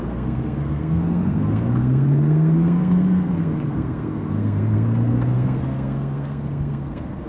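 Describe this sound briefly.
ZF Innovation Truck, a 25.25 m truck-and-trailer combination, running as it manoeuvres slowly.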